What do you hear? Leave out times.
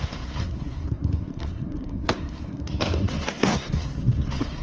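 Plastic wrapping crinkling and a cloth carry bag rustling as a packaged item is unwrapped by hand, with a few sharp clicks and snaps.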